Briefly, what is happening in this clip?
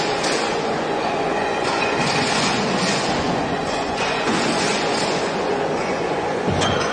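Steady loud machinery noise in a concrete pole factory, with continuous metallic clinking and rattling.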